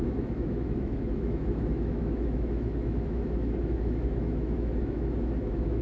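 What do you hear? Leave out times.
Car cruising steadily on a highway: a constant low rumble of road and engine noise.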